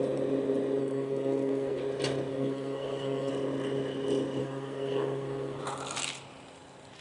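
A small motor humming steadily, cutting off about six and a half seconds in, with a few light clicks of sticks being handled.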